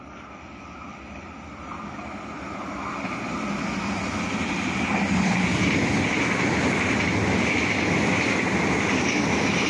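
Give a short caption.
Triple set of CP 2240-series electric multiple units approaching and running through, its wheel and running noise building to a loud, steady rush.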